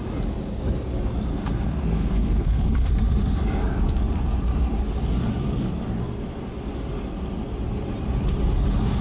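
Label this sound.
car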